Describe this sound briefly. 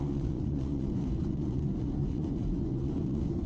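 Steady cabin noise heard from a window seat of a Boeing 737-800 in flight: a loud, even rumble of the engines and the air rushing past the fuselage, deepest and strongest in the low range.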